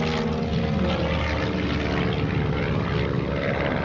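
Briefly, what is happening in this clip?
Long-EZ pusher-propeller aerobatic plane flying overhead.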